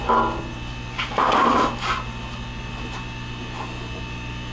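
Hammer tapping staples flush into a wooden frame: a tap just after the start and a quick cluster of taps about one and a half seconds in, then only a steady low hum.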